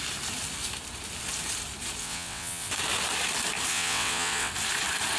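Footsteps crunching through dry leaves and undergrowth, with brush rustling and small twigs crackling. It gets clearly louder about two and a half seconds in.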